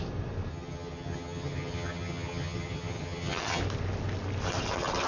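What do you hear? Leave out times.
Dry whole-wheat penne poured from its bag into a pot of boiling water.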